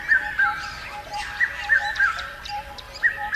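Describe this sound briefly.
Birds calling.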